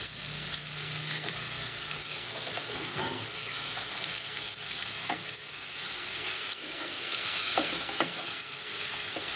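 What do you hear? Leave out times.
Chopped vegetables frying in oil in a nonstick wok, with a steady sizzle. A wooden spatula stirs them, scraping and knocking against the pan at irregular moments throughout.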